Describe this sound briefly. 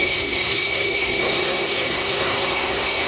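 Steady machine whir of a running electric motor: an even rushing noise with a low hum and several fixed high-pitched whines on top, unchanging throughout.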